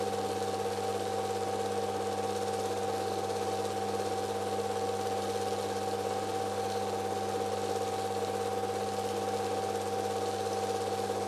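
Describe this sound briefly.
Film projector running: a steady mechanical hum and whir with several fixed tones over a hiss, unchanging throughout.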